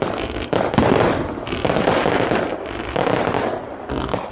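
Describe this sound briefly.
Aerial fireworks display.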